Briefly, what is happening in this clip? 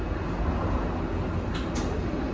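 Scania K230UB single-deck bus's diesel engine heard from inside the cabin as the bus pulls away and accelerates. The engine gets louder, and its note rises, drops back and rises again as the automatic gearbox shifts up.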